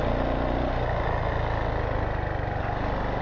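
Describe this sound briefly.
Motorcycle engine running steadily as the bike rides along a dirt trail.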